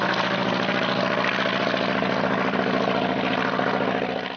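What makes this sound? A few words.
aircraft engine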